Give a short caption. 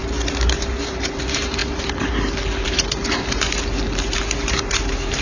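Fringed cardstock strip rustling and crinkling as it is rolled up tightly by hand, with many small irregular clicks and rustles. A faint steady hum runs underneath.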